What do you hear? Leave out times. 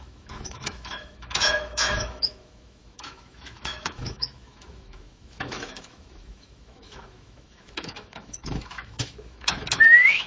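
A bird chirping in short, scattered calls mixed with clicks and knocks.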